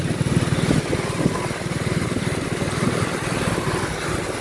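Motorbike engine running while riding along the road, a rapid low pulsing.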